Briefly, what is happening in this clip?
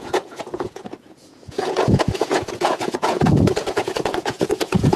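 A trowel scraping and stirring a chalk-and-sand mortar mix in a bucket, a quick run of scrapes and clicks.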